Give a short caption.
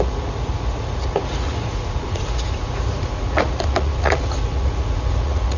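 Scissors snipping now and then amid small scattered handling clicks, over a steady low hum.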